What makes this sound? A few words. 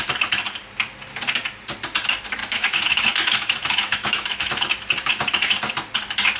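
mechanical keyboard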